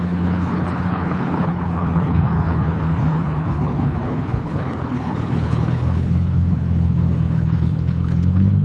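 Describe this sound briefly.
Sports car engines as cars drive off one after another.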